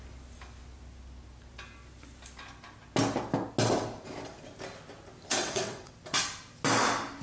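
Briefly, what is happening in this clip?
Thin sheet-metal parts being bent, handled and slid across a workbench with gloved hands and a hand tool: a string of scrapes, clicks and light rattles, coming in several louder noisy stretches.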